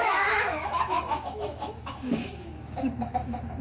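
A young girl laughing: a loud burst of laughter at the start that breaks into short giggles and trails off about two seconds in.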